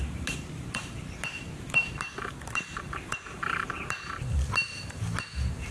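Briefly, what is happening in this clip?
A heavy blade striking wooden stakes again and again, driving them into the ground.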